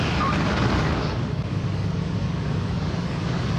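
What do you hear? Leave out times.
Heavy trucks' diesel engines running as they drive past, a steady low rumble mixed with road traffic noise.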